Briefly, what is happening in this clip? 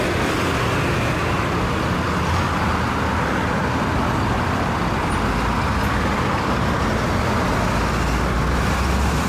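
Road traffic: car, van and lorry engines idling in a queue, with a steady low rumble.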